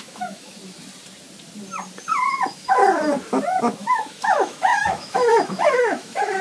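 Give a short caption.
Very young yellow Labrador puppies whimpering in short, wavering high-pitched cries.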